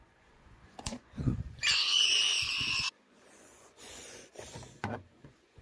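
A steady high-pitched squeal lasting about a second, between a few soft thumps and rustles of handling.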